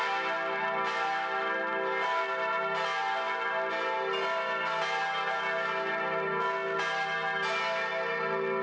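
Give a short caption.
Full peal of four swinging bronze church bells, cast by Rincker in 1953 and tuned e' g' a' c'', on straight yokes. Their clappers strike again and again in an irregular overlapping sequence, loud and close with the tones ringing on under each new stroke.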